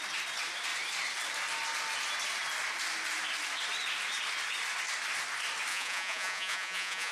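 Audience applauding steadily, with a few faint voices in the crowd.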